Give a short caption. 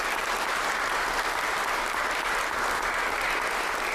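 The last chord of the violin, cello and piano trio rings out and fades.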